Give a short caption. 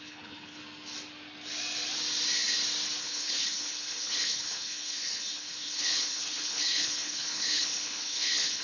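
Cordless drill spinning a rotary brush inside a cylinder bore of a cast-iron Jaguar XK engine block, scouring off surface rust.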